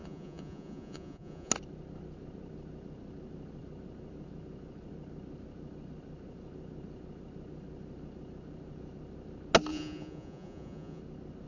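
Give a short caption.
Rifle shots at rabbits, four sharp cracks heard through a scope-mounted night-vision recorder.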